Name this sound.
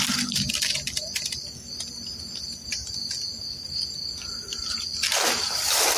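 footsteps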